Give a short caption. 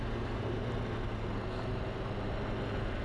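BMW S1000RR inline-four motorcycle engine running under way, its note rising and falling gently with the throttle, over steady wind noise on the helmet.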